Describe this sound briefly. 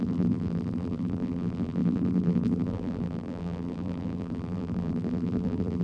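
Seven-week-old standard poodle puppy whimpering and whining while held on her back in a restraint test, in protest at the hold.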